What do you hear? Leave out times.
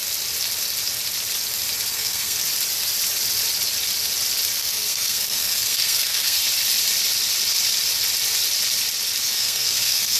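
Raw chicken thighs sizzling in hot oil in a cast-iron skillet.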